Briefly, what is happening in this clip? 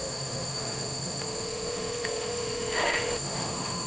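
Insects trilling steadily in high, unbroken tones.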